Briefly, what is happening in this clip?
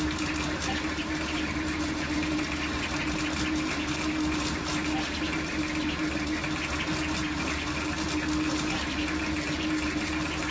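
Large toolchanger 3D printer printing fast: stepper motors driving the print head in quick moves, with a steady hum and the even rush of its fans.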